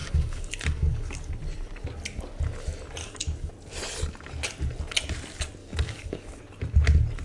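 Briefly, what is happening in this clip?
Close-up eating sounds of two people eating rice and curry by hand: chewing, and fingers squishing through rice. Scattered sharp clinks of a steel serving spoon against china curry bowls and plates run through it.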